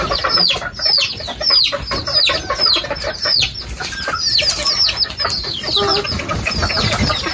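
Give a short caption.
Bantam chickens in a yard.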